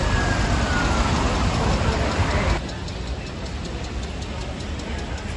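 Street traffic noise from passing vehicles, cutting off abruptly about three seconds in to quieter street ambience with a steady, fast ticking.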